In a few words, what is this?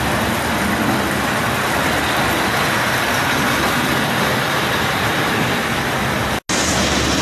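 toy train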